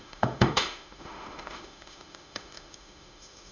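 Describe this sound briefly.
Small tool clicks and scrapes on an iPhone 13's cracked back glass as shards are prised off.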